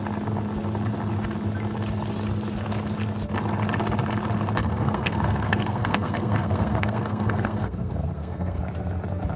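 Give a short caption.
Oyster and rice-cake soup boiling hard in an enamel pot.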